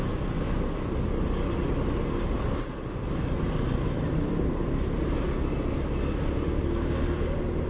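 Motor scooter riding slowly in dense traffic: a steady low rumble of engine, tyre and traffic noise.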